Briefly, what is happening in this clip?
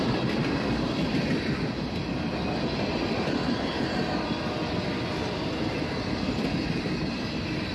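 Ballast train's freight cars rolling past: a steady rumble and clickety-clack of steel wheels over the rail joints.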